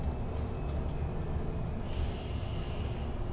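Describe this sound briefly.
Irisbus Crossway LE 12M bus running, heard from inside the driver's cab: a steady low engine and road rumble.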